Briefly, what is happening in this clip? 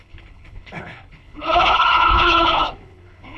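Beetal goats bleating.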